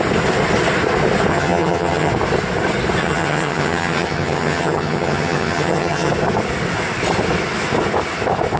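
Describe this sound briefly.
An E94 electric locomotive with a train of freight wagons passing beneath.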